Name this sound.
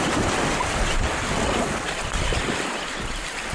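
wind and stream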